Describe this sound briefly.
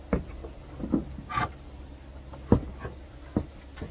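Scattered wooden knocks and clunks at irregular intervals, from rough-sawn boards being handled and a person climbing down a wooden frame.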